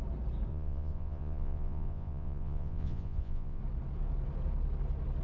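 Scania bus's diesel engine and road noise heard inside the driver's cab at highway speed: a steady low rumble.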